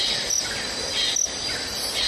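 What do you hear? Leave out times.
Birds and insects calling.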